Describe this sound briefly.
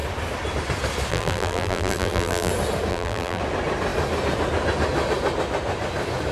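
Freight cars of a passing train rolling by, their steel wheels running steadily on the rails.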